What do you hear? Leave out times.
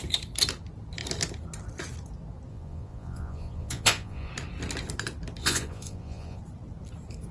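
Paintbrushes and pencils clicking and rattling against each other in a crowded brush pot as brushes are drawn out by hand: a scatter of light wooden clicks.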